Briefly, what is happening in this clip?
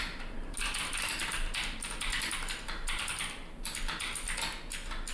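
Computer keyboard typing: a quick run of key clicks with a few brief pauses.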